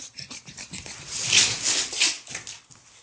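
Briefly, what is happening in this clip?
Eight-week-old French bulldog puppy yapping in short, sharp barks, scolding a much larger adult dog. The barks come in bursts.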